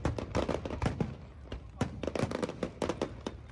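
Aerial firework shells bursting in a dense barrage: many sharp bangs half a second in irregular succession, with the loudest near the start and about three and a half seconds in.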